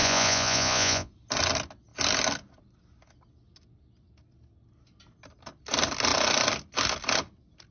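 Ryobi cordless impact driver running lag bolts into wood to fasten a slide-out roller, in bursts: a long run of about a second and a half at the start, two short ones just after, then a pause of about three seconds and two more bursts about five and a half seconds in.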